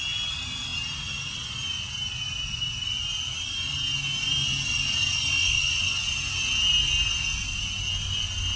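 Draganflyer X-Pro quad-rotor RC helicopter in flight: its four electric motors and rotors give a steady high-pitched whine that wavers slightly in pitch, over a low rumble.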